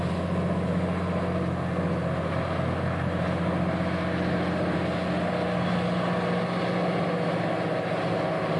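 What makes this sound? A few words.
backup alarm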